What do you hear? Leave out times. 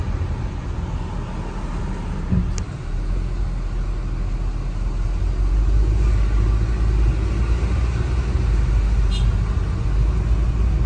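A car moving slowly in stop-and-go traffic, heard from inside the cabin.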